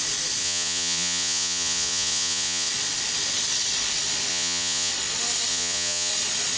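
Hot air rework gun blowing a steady hiss onto a surface-mount chip on an LED panel's control board, heating its solder for a chip replacement.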